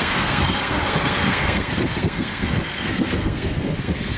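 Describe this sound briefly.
Jet airliner's engines running at high power as it climbs away after takeoff.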